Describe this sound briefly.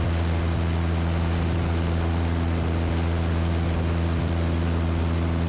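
Cessna 172's piston engine and propeller in cruise flight: a steady, even drone with a constant rush of air over it.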